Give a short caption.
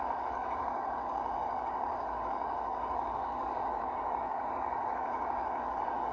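Simulated V8 engine sound from the sound module of a 1:12-scale Cross RC ZIL-131 model truck, played through its small speaker and running steadily with little deep bass.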